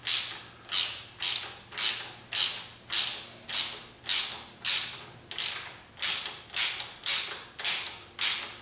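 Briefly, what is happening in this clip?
Quarter-inch drive socket ratchet worked in steady back-and-forth strokes.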